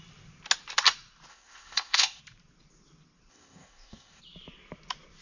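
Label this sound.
rifle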